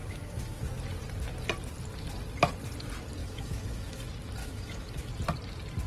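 Butter melting and sizzling in a hot nonstick skillet while a wooden spatula stirs it, with a steady sizzle throughout. The spatula knocks sharply against the pan four times, loudest about two and a half seconds in.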